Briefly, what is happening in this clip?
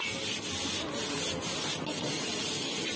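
Metal ladle stirring and scraping noodles around a hot wok, with a few sharp clicks of the ladle against the pan over a steady sizzle of frying.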